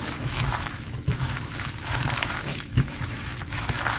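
A hand squeezing and mixing chopped vegetables through thick gram-flour batter in a glass bowl: soft, irregular squelching and crunching, with one sharper knock about three seconds in.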